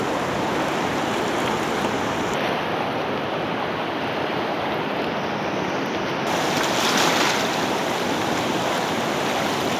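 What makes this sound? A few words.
river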